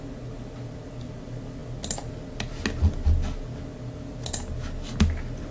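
Several faint computer mouse clicks, scattered from about one and a half seconds in, with a couple of soft low thumps among them.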